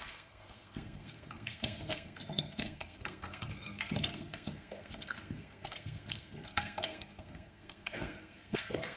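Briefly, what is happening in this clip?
Bread dough kneaded by hand on a work surface: irregular soft knocks and handling strokes.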